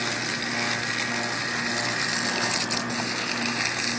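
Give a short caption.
Water jet from a garden hose hissing steadily onto grass, with a few sharp splashes as a dog bites into the stream.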